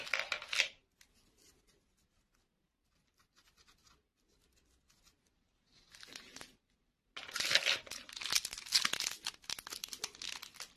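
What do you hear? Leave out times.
Plastic packaging crinkling and tearing close to the microphone as toys are unwrapped by hand. It comes in several short bursts.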